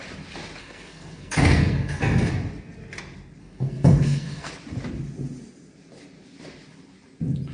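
Heavy hinged elevator landing doors thudding as they swing and shut, with two loud thuds in the first half and a smaller knock near the end.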